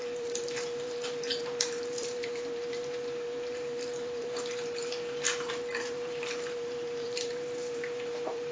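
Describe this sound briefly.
Close-up eating sounds of fried chicken: scattered short wet clicks, lip smacks and crackles of chewing and picking at the meat.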